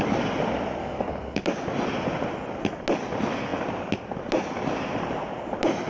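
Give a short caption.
Power Blast 'Jubilee' 200-gram consumer fireworks cake firing its 25 shots.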